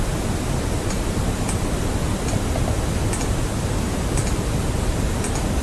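Computer mouse button clicking about eight times, once every second or so, over a steady hiss of background noise.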